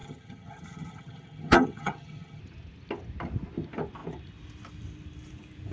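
A car bonnet being raised and propped open: one sharp metallic click about one and a half seconds in, then a few lighter knocks and rattles as the bonnet's prop rod is swung up and set in place.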